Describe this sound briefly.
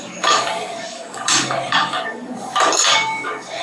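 Adjustable spanner clinking and scraping against the chrome fittings of a wall mixer as its nuts are tightened: a dozen or so irregular, sharp metallic clanks.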